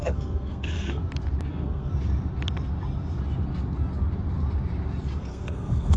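Steady low rumble of a car in motion heard from inside the cabin, with a couple of short knocks near the end.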